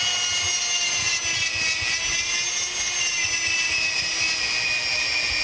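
Dremel rotary tool grinding oil grooves into a freshly poured babbitt bearing: a steady high-pitched whine whose pitch sags slightly over the seconds.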